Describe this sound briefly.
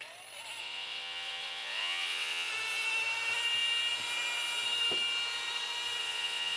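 Rotary polisher with a coarse foam cutting pad running on aircraft paint, a steady whine.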